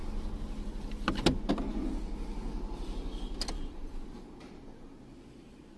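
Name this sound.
car engine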